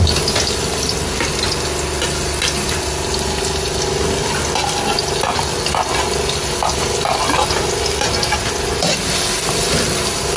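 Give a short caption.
Chopped onion, red bell pepper and garlic sautéing in oil in a metal wok: a steady sizzle with repeated clicks and scrapes of a slotted spatula stirring against the pan.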